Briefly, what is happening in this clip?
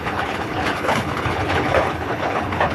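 Scattered sharp clicks and light knocks as a replacement flyback transformer is handled and set into a CRT TV chassis circuit board, over a steady low cooing in the background.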